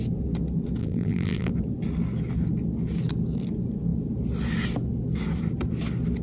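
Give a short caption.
Pokémon trading cards sliding against each other as they are flipped through by hand: a few short scraping swishes with light clicks of card edges, over a steady low hum.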